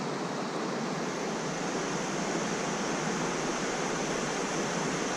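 Steady rushing of a shallow stream flowing over a rocky bed.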